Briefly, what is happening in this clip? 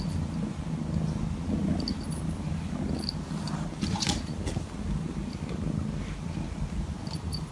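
Domestic cat purring steadily as its chin and neck are rubbed, a faint low rumble.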